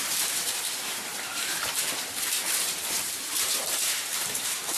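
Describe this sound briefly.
Thin Bible pages being leafed through by several people, a scattering of soft paper rustles and flicks.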